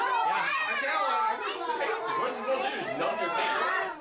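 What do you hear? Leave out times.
A roomful of children talking and calling out at once, many overlapping young voices in a continuous babble.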